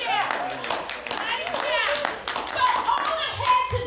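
Irregular hand clapping mixed with a woman's voice calling out through a microphone.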